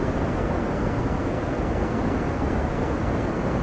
Limburg an der Lahn, Deutschland - flow of river Lahn
flow oth the river at the embankment of the water mill
(Sony PCM D50, DPA4060)
13 July 2014, ~18:00